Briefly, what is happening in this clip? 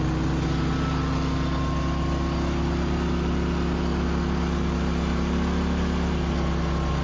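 Mud boat engine running under way.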